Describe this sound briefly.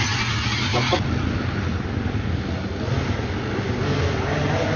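Scale RC rock crawler with a tubular chassis driving through mud and over rocks: its motor and gears whining under load while the tyres churn and scrabble. The sound changes abruptly a few times.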